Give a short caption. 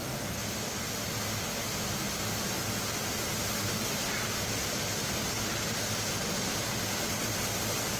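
Steel cleaver chopping a threadfin into steaks on a wooden chopping block: occasional dull knocks.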